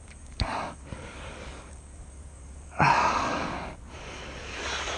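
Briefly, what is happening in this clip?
A man breathing hard through pain while working at a barbed fish hook lodged deep in his finger.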